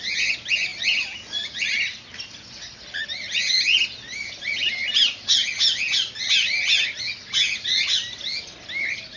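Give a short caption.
A flock of aviary birds chirping and squawking without pause, many short calls overlapping at once.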